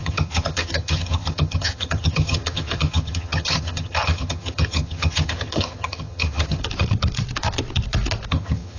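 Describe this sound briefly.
Fast, steady typing on a Vortex Model M SSK keyboard fitted with Gazzew Boba U4 silent tactile switches on an FR4 plate with Poron foam, giving soft, muted keystrokes.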